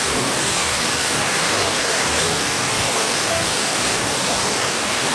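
Steady rush of falling water from a large artificial waterfall pouring down a theme-park volcano.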